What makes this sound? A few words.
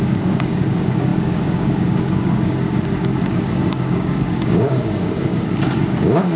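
motorcycle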